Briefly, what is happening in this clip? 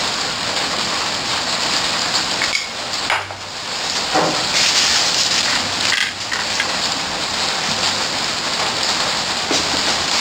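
A spoon and a spatula tapping and clinking against a ceramic bowl and plate while sauce is served: a few scattered sharp clicks over a steady hiss.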